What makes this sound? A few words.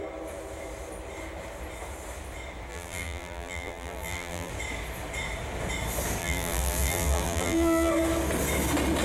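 passenger train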